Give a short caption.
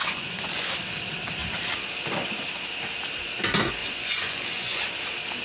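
A few knocks and clinks of camping gear being picked up and moved inside a tent.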